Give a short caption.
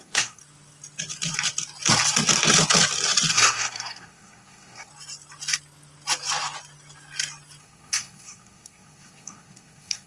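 Scratchy rustling of small hamsters moving and working at wood-shaving bedding, in irregular bursts.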